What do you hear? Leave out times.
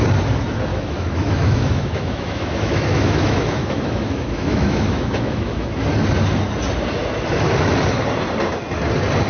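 Norfolk Southern freight train rolling past.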